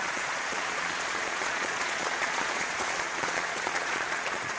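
Large audience applauding steadily, many hands clapping in a big reverberant hall.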